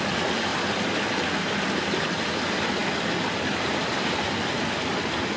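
Steady, even rushing noise, fading gradually near the end.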